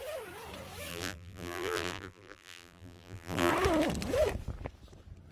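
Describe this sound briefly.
A tent zipper being pulled in several separate strokes, each a buzzing whirr with a wavering pitch.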